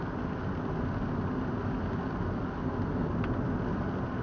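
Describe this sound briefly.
Car driving on a wet road, heard from inside the cabin.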